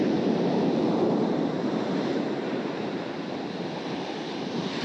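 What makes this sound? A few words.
ocean waves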